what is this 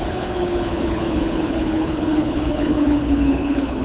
Sound effects > Vehicles
A tram slowing by in Tampere, Finland. Recorded with OnePlus Nord 4.
tram, transportation, vehicle